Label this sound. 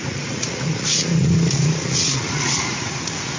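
cleaver chopping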